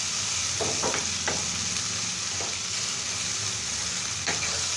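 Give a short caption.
Onions and spice pastes sizzling in oil in a nonstick karahi, stirred and scraped with a wooden spoon, with scattered light knocks of the spoon against the pan. This is the masala being fried down (koshano) before the liver goes in.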